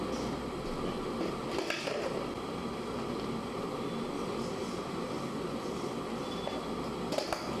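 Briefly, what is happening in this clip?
Steady rumbling of a large pot of water at a hard boil on the stove, with a few sharp metallic clinks as a steel slotted spoon scoops boiled eggs out and knocks against the steel bowl.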